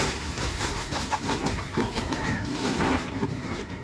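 Plastic toy dinosaurs clattering into a plastic toy dump truck as they are tipped out of a plastic bag, a run of many quick clicks and knocks, with the bag rustling.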